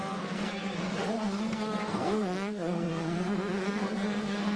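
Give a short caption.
Several 125cc two-stroke motocross bikes racing, their engines revving hard, with several overlapping engine notes that keep rising and falling as the riders throttle on and off.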